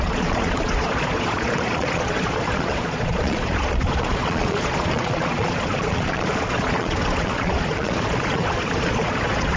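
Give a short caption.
Running water of a small creek and waterfall, a steady rushing.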